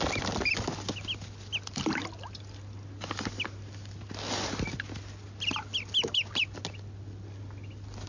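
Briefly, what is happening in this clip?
Muscovy ducklings peeping in short, high calls, over crinkling rustles of a foil-lined bag as the ducklings are handled and shuffle about in it. A faint steady low hum runs underneath.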